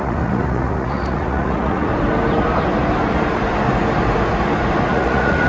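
A 2021 Tesla Model 3 SR+ heat-pump compressor trying to start in the cold: a steady low mechanical hum, with a faint high whine coming in near the end. The heat pump has had its compressor, supermanifold and lines replaced and is still failing to start cleanly in cold weather.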